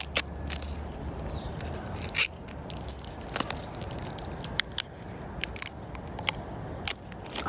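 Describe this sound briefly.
Thin clear protective plastic film being peeled off a plastic earbud charging case, crackling with irregular sharp clicks and a few louder snaps.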